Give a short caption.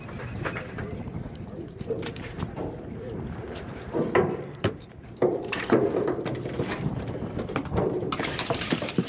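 Scattered knocks, slaps and rustles of freshly caught mackerel and a foam cooler lid being handled on a boat deck, over a low steady hum.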